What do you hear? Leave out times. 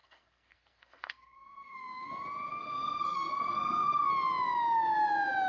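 A police car siren wails briefly.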